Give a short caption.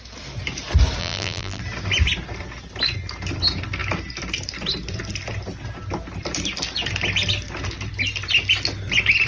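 Saxony ducklings peeping softly in short, scattered chirps while they peck and dabble at feed crumbles on a mesh platform.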